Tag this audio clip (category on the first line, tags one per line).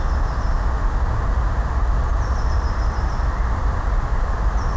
Soundscapes > Nature
nature
field-recording
alice-holt-forest
raspberry-pi
meadow
natural-soundscape
soundscape
phenological-recording